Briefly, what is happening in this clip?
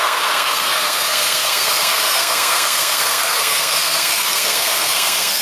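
Model train of old-style passenger coaches rolling past on the layout track: a steady whirring rumble of wheels on rails.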